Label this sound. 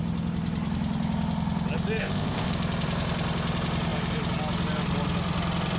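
car engine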